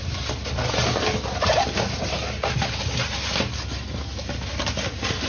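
Rustling and crinkling of a rolled diamond-painting canvas and its printed paper cover sheet as it is handled and unrolled, with small scratchy clicks and scrapes and one sharper click about two seconds in.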